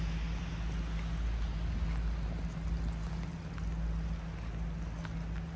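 Steady rain, with scattered drops ticking close by and a steady low hum and rumble underneath.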